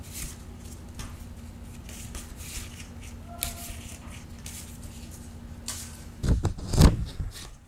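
Gloved hands handling an album's printed paper and card inserts: light rustles, slides and taps of paper as pages are opened and cards laid out. About three-quarters of the way through comes a louder stretch of rustling and scraping as a card is slid out of a paper sleeve.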